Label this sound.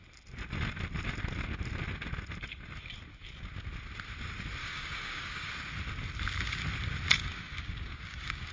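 wind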